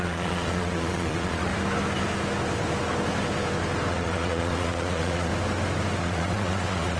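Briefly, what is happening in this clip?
Interior running noise of a vehicle driving on a wet road.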